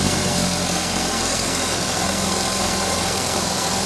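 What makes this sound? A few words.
car engine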